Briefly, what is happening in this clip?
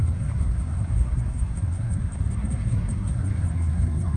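Insects trilling steadily at a high pitch, a rapid unbroken pulsing, over a low steady rumble.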